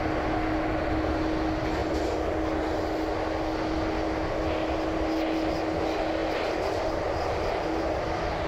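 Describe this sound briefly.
Running noise of a JR 415 series AC/DC electric multiple unit.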